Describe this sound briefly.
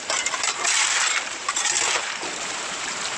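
Stones and gravel clinking and scraping against metal in a series of short, irregular bursts, over the steady rush of a stream.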